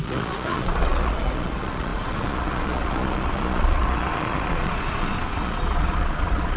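Petrol dispenser running as fuel flows through the nozzle into a scooter's tank, a steady rushing noise over a low rumble that swells and eases, with one sharp click just at the start.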